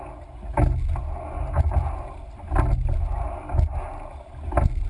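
Coxed four rowing shell under way: oars knocking in their oarlocks about once a second with each stroke, over a steady rush of water and low rumble.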